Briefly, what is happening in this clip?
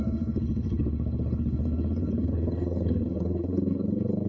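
Motorcycle engine running while riding, its pitch rising and falling with the throttle.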